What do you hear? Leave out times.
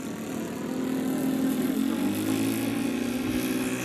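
NGH 38cc single-cylinder two-stroke petrol engine of a radio-control ShockCUB model plane, running in flight and running a little rough.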